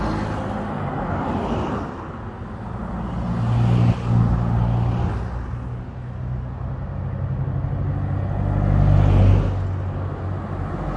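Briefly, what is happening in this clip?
A convoy of four-wheel-drive SUVs and pickup trucks driving past one after another, each engine and tyre noise swelling as it approaches and fading as it goes. There are about seven pass-bys.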